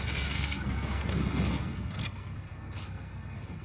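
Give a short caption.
Kubota rice combine harvester's diesel engine running steadily.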